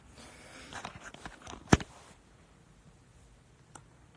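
A pause at a close microphone in a small room: soft noise for about two seconds, one sharp click about two seconds in, then quiet room tone with a faint click near the end.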